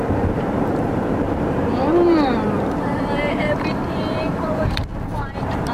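Steady road and engine noise inside a moving car's cabin, with a few voices heard over it around the middle.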